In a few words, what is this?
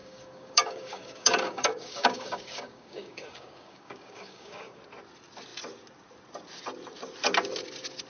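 brake caliper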